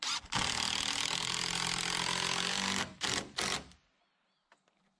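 Cordless drill driving a screw into a wooden trim board: a few short blips of the trigger, one steady run of about two and a half seconds, then two short bursts as the screw goes home.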